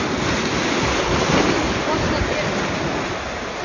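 Small ocean waves surging in and foaming over shoreline rocks, with wind buffeting the microphone. The wash swells to its loudest about one and a half seconds in, then eases.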